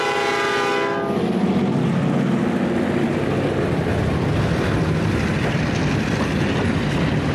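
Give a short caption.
Diesel locomotive air horn blowing the grade-crossing signal, long, long, short, long, over the rumble of the engine. Afterwards the train rolls past with wheel noise and clicking over the rail joints.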